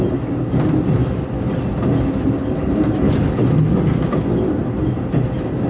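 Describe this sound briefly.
Train running along jointed track and over points, with a steady rumble and clatter.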